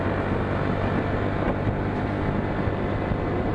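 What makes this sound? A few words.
motorcycle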